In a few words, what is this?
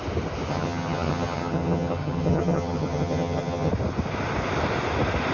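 sea waves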